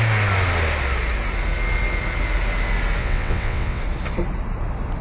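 Car engine note over the logo end card: a steady engine tone that drops in pitch about half a second in, as if passing by, then trails off into a fading rush of noise.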